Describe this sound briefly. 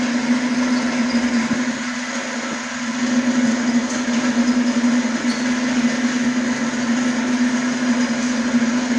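Electric chain hoist motor running with a steady hum as it lifts a carbonization furnace's inner section.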